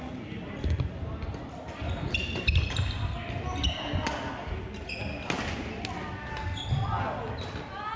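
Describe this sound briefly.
Badminton rally sounds in a reverberant gym: repeated sharp hits of rackets on shuttlecocks and footfalls on the hardwood floor, over steady chatter of players' voices.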